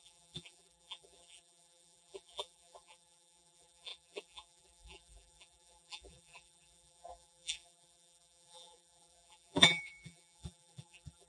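Close-up eating sounds: small wet clicks of chewing and of fingers squeezing and gathering rice. About nine and a half seconds in comes one sharp clink with a short ring, followed by a few soft low thumps.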